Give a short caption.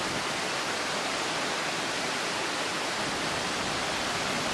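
Waterfall: water pouring down a rock face and crashing onto the rocks and pool below, a loud, steady rush with no break.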